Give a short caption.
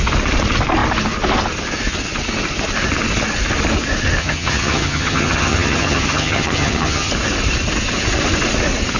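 Enduro mountain bike descending a dirt forest trail at speed: wind rumbling on the action camera's microphone over a constant rush of tyres on dirt and leaves, with frequent rattles and knocks from the bike over roots and bumps.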